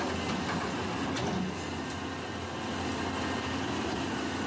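Crawler excavator's diesel engine running steadily as its bucket shifts logs in the mud, with a brief knock about one and a half seconds in.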